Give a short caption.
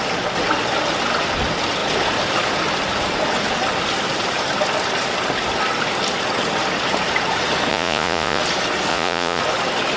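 Steady rushing background noise like running water.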